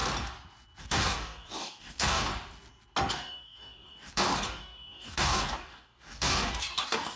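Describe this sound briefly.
Sledgehammer blows on the striking wrench of an OTC hub puller, driving a rust-seized CV axle out of a rear wheel hub. A few spaced strikes come first.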